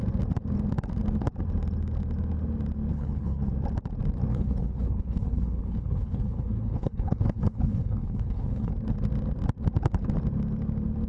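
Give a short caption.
Motorcycle engine running steadily on a dirt road, its pitch shifting a little with the throttle, with frequent short knocks and rattles over the top.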